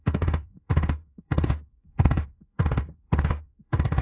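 Wood chisel being tapped down into hardwood, making a row of angled cuts to chop out the waste of a hinge mortise. Seven short clusters of rapid, sharp wooden taps come about every half second.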